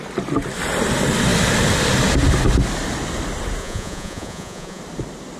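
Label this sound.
ocean waves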